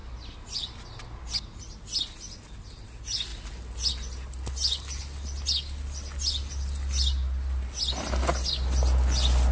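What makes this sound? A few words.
birds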